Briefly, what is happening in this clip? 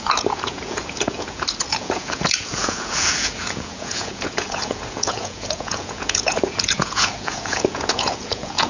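Close-miked mouth sounds of a man eating cotton candy: many sharp, wet smacks and clicks of lips and tongue as the spun sugar melts in his mouth.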